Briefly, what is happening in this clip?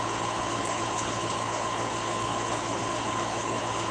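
Steady machine hum and hiss with a constant thin whine, unchanging throughout, like a running fan or air-conditioning unit in a small room. A few faint clicks, from handling the shrimp and plate, sit on top.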